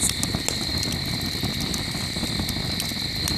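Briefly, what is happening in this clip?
Crickets chirping at night in a steady high trill over a low background rumble, broken by a few sharp clicks.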